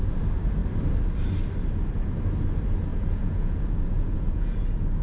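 Steady low road and engine rumble heard inside the cab of a Volkswagen Crafter van driving at speed.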